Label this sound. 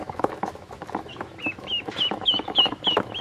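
duckling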